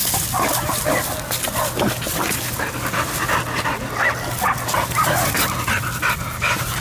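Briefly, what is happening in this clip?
Dog panting and sniffing hard in quick, irregular breaths, its nose pushed down into a gap between rocks.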